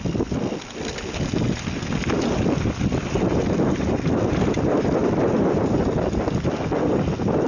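Wind buffeting the microphone of a camera riding a mountain bike down dirt singletrack, mixed with the rumble and rattle of the bike and tyres over the bumpy trail.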